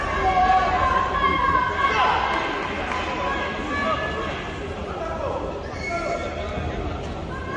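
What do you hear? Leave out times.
Voices calling out and shouting continuously around a boxing ring, mixed with dull thuds of gloved punches and boxers' feet on the ring canvas.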